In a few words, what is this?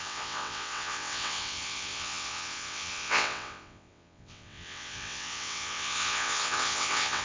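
RC car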